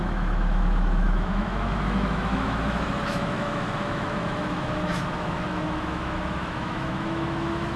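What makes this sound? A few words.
telehandler engine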